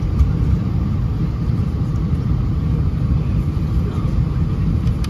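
Steady low rumble of airliner cabin noise in flight, the engines and airflow heard from a passenger seat.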